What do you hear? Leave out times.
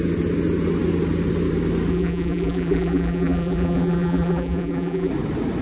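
Vögele Super 1800-3 tracked asphalt paver running while laying asphalt.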